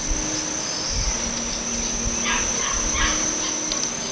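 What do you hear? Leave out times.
Steady high-pitched insect drone in the background.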